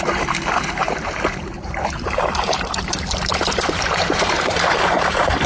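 A dog running through shallow lake water: a quick run of splashes that grows louder as it comes closer.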